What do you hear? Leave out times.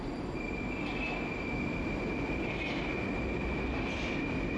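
Moscow Metro 81-765/766/767 'Moskva-2019' train running, heard from inside a car. A steady rumble grows louder.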